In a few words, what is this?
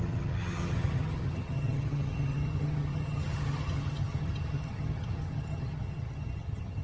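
traffic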